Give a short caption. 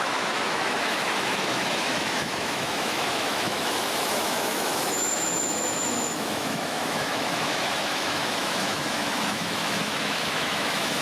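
Steady wash of outdoor noise beside a railway junction: distant traffic and trains, with wind on the microphone.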